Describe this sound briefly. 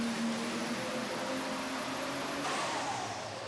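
Claas Axion pro stock pulling tractor's turbocharged diesel engine at full power on a pull. The engine note climbs and the turbo whine rises to a high, steady whistle.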